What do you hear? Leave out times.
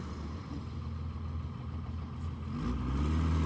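Heavy diesel engine of an earthmoving machine working under load, revving up and down several times.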